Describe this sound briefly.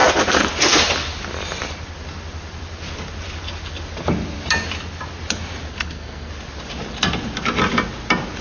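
Scattered small metallic clicks and scrapes as locking pliers hold a brake shoe hold-down spring cup while it is pressed onto its pin on a drum brake backing plate, over a faint low hum.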